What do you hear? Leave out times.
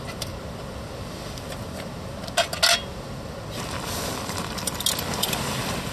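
Steel camping pot and mug being handled, clinking lightly now and then.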